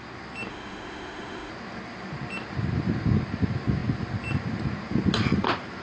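A portable battery spot welder beeps faintly three times, about two seconds apart, as its pen welds a nickel strip onto lithium cells. Low rustling handling noise follows, then a few sharp knocks near the end, the loudest as the welded cells are lifted off the bench.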